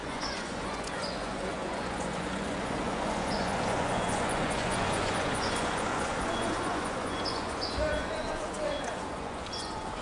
This recording is one of a series of recording mapping the changing soundscape of Saint-Denis (Recorded with the internal microphones of a Tascam DR-40).
27 May 2019, 11:25